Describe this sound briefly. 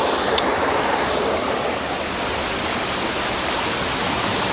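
Shallow forest stream running over rocks and small cascades: a steady, even rush of water.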